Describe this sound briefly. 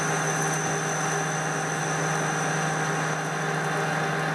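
Metal lathe running with a steady hum while a turn, face and chamfer bit cuts an aluminium blank.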